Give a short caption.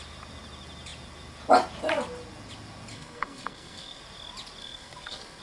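A dog barking.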